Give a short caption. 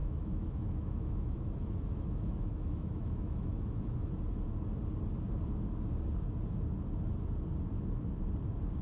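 Steady low rumble of tyre and engine noise heard from inside a moving car's cabin.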